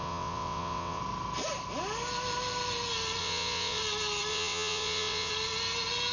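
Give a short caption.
Pneumatic cut-off tool with a small abrasive disc cutting a steel bolt to length.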